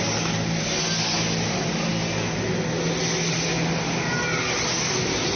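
RC drift cars running on a smooth indoor floor: their electric motors whir and tyres hiss in swells that come and go about every one to two seconds as the cars slide past, over a steady low hum.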